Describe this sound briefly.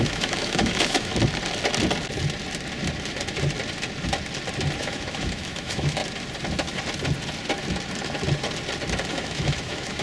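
Heavy rain drumming on a car's roof and windshield, heard from inside the cabin, with a low rumble underneath.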